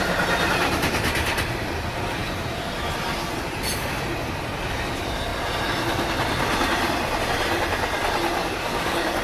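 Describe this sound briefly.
Freight cars of a CSX intermodal train, carrying single- and double-stacked containers, rolling past at speed: a steady, loud rumble of steel wheels on the rails.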